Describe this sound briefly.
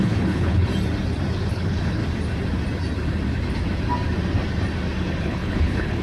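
Freight train's tank cars and covered hoppers rolling past, a steady low rumble of steel wheels on rail.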